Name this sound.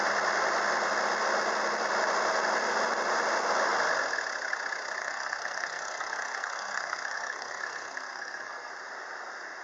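diesel engine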